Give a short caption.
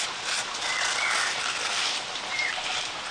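Light scrapes and taps of roasted rice powder being handled in a stone mortar and scooped into a wooden bowl, over a steady outdoor hiss.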